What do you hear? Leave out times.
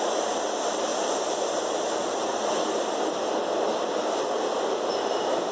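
InterCity 125 High Speed Train pulling out of the station, its Mark 3 coaches moving past close by with a loud, steady running noise of wheels on rail and the power cars' diesel engines under power.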